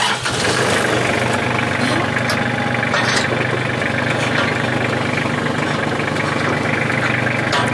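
Compact tractor engine starting just after the beginning, then settling into a steady idle.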